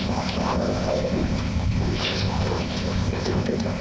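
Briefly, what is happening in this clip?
Steady trickling, pouring water at the pond, over a low steady hum, with faint voices in the distance.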